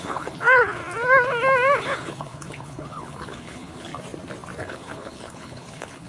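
Newborn puppy squealing as its mother licks it, a quick run of high, wavering cries about half a second in, then a few faint squeaks.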